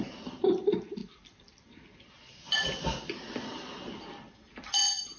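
Soft mouth sounds of slurping and chewing noodles, then a metal fork clinking and scraping against a bowl twice: once about two and a half seconds in and once near the end.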